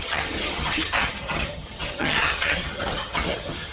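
A man's short, hard breaths and the swish of his judo jacket, a burst about every second, as he repeats tai otoshi throw entries barefoot on foam mats.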